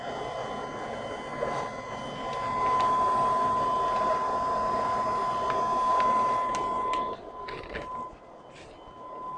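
Steady machine noise with a thin, constant high whine; the noise swells for a few seconds and drops away about seven seconds in, followed by a few light clicks.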